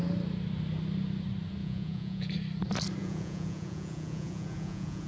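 A vehicle engine running steadily with a low hum. A brief sharp crackle comes about two and a half seconds in.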